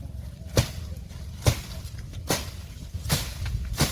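Steady chopping with a blade: five sharp chops, about one every 0.8 s.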